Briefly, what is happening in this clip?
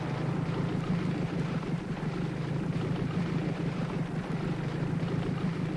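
Car engine and road noise heard from inside the car: a steady low drone that starts abruptly a moment in.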